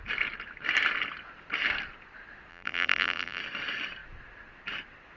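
Hydraulic outrigger cylinder being worked by hand: several short metallic scraping bursts as the oiled piston and rod are pushed into the cylinder barrel, the longest about two and a half seconds in, followed by a few light metal clicks near the end.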